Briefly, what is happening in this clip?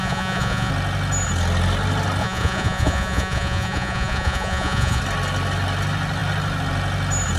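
Heavy diesel engine of earth-moving machinery running steadily.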